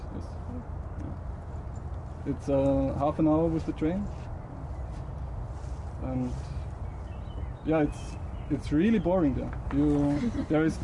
wien-stadlau, mühlgrund
landscape architect david fadovic talking about his memories of growing up in-between bratislava and vienna